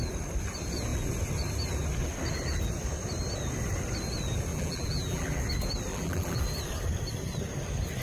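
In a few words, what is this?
animal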